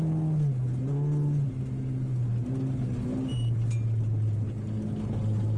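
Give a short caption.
Volkswagen Golf GTI's four-cylinder engine, heard from inside the cabin, driven hard: the revs climb and drop over and over as it accelerates, shifts gear and lifts off.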